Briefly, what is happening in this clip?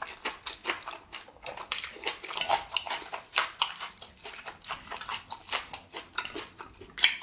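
Close-up eating sounds: a person slurping and chewing saucy black-bean instant noodles (Chapagetti), a dense run of wet slurps and smacks, with three short pauses.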